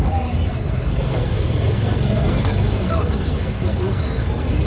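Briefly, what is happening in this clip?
Street ambience: a steady low rumble of road traffic with people talking in the background, and a couple of short knocks.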